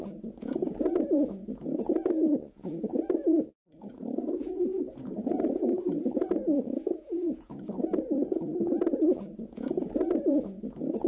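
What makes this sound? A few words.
pigeon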